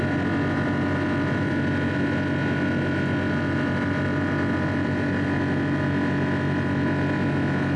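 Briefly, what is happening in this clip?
Cabin noise of a Boeing 777-200ER in the climb: the steady, loud drone of its Rolls-Royce Trent engines and the rush of air, with several steady humming tones in it and no change.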